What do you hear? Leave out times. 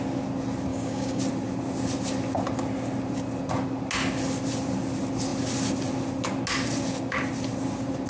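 Pizza dough being shaped by hand and rolled out with a rolling pin on a plastic-covered kitchen counter.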